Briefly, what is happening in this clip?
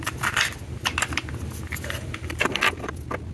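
3D-printed plastic cube pieces being handled and fitted together: scattered small clicks, taps and scrapes.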